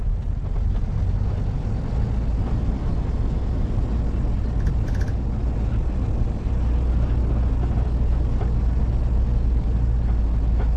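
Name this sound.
vehicle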